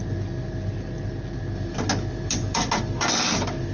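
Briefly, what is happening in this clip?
Steady electrical hum from buffet appliances.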